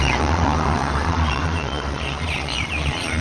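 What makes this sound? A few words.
bird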